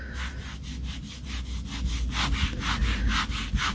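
A hand brushing back and forth over damp velvet pile, a faint rhythmic swish at about four strokes a second that grows a little louder partway through. The pile is being realigned to lift crush and pressure marks.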